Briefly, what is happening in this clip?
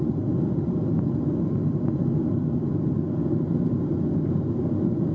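Steady cabin noise of a Boeing 737-800 in its initial climb after takeoff, heard from inside at a window seat: the CFM56-7B turbofans at climb power and the rush of air past the fuselage, a deep, even drone.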